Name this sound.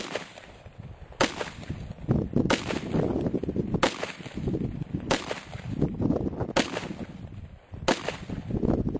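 pistol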